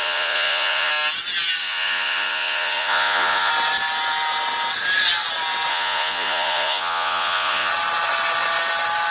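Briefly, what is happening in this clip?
Bosch jigsaw cutting a curve through a thick wooden tabletop.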